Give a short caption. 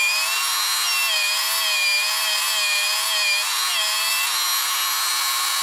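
Electric hand drill running under load, drilling a screw hole in metal: a steady motor whine whose pitch wavers slightly as the bit bites.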